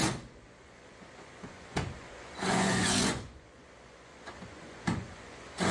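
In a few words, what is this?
cordless drill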